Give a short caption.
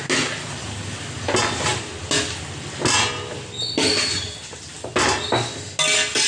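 A slotted spatula stirring chicken with mint and coriander in a large metal pot.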